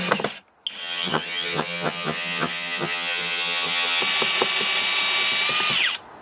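HOTO 12V brushless drill running in reverse to back a screw out of wood: the motor whirs up, stops briefly about half a second in, then runs again for about five seconds with rapid clicking before cutting off near the end.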